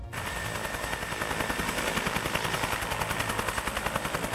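Helicopter rotor beating in a fast, steady pulse, cutting in a moment in and building slightly louder.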